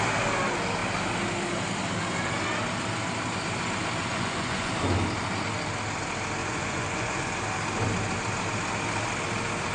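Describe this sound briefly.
Tractor engine running steadily while a raised tipping trailer pours sugar beet onto a heap, the beet rattling and tumbling off the back.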